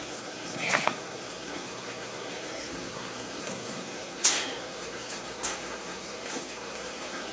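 A cardboard shipping box being handled, with a rustling knock about half a second in, a sharp knock midway and a lighter one soon after. Underneath is the steady hum of aquarium equipment, with a faint steady tone.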